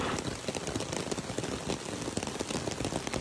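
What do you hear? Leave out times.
Rain falling steadily: a dense, even pattering of many drops.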